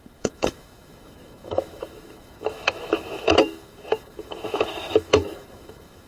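Sharp clicks and knocks in irregular clusters, with short spells of rustling between them. The loudest knocks come about three and a half seconds in and again near the end.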